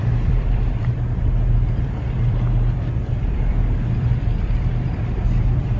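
A steady low hum with a lower rumble beneath it, unchanging throughout, over an even wash of outdoor noise.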